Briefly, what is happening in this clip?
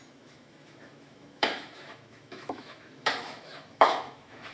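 A metal utensil stirring flour into a thick batter in a plastic mixing bowl, with repeated knocks and clinks against the bowl and a scraping rustle between them.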